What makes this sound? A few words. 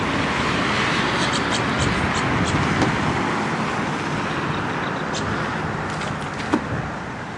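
car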